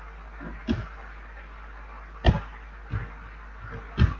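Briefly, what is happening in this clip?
Computer keyboard keys pressed one at a time: about six separate clicks at uneven spacing, over a low steady hum.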